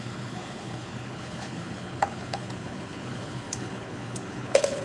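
Light clicks and knocks of plastic lab gear handled on a lab bench, including a micropipette being set down, over a steady room hum. The sharpest cluster of clicks comes near the end.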